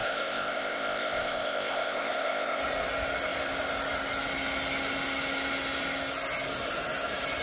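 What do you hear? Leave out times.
Small handheld craft heat gun running steadily, its fan blowing hot air with a steady hiss and whine.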